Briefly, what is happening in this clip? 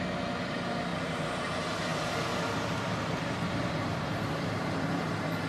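Diesel-electric locomotives running under low throttle, a steady engine drone that swells and shifts pitch slightly as they move.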